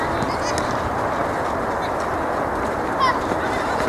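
Steady outdoor noise of a youth soccer game, with a short, high-pitched shout from a player a little over two and a half seconds in.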